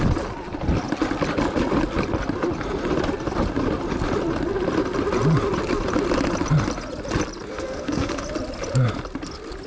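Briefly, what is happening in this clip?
Sur-Ron electric dirt bike's motor whining, its pitch rising and falling with the throttle, while the bike clatters and knocks over loose rocks on a steep climb.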